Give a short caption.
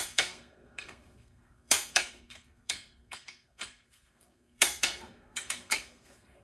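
Click-type torque wrench on the main bearing cap bolts of a Ford 351 Cleveland block.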